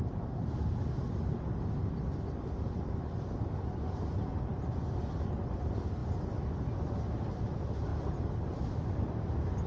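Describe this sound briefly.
Steady low rumble of a tour boat under way on calm water.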